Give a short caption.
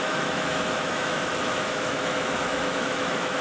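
Steady machinery noise of an automated paint line's dip-tank hall: an even, unchanging hum with a few steady tones over it.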